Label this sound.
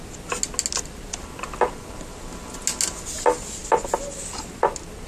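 handling clicks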